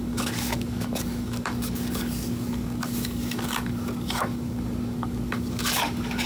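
Cardstock and vellum tags being handled, with scattered light clicks and taps about a second apart, over a steady low hum.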